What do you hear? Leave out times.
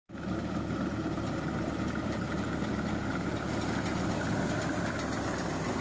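Tractor engine running steadily as it drives a front-mounted reaper through standing wheat.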